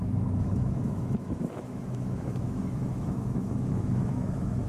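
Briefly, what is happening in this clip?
Diesel engines of high-speed passenger ferries approaching across open water, a steady low drone under a rough rumble of wind on the microphone.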